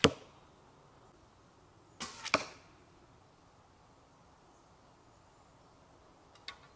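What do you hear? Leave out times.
A wooden bow being shot.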